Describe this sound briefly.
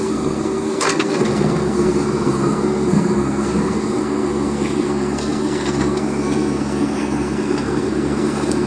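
JCB 3DX backhoe loader's diesel engine running steadily under load while the backhoe digs and dumps soil. A few sharp knocks come through.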